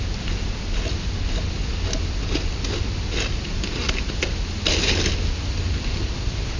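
A wooden stick raking and poking through campfire ash and charcoal: a string of light scrapes and crunches, with a longer, louder scrape about four and a half seconds in. A steady low rumble runs underneath.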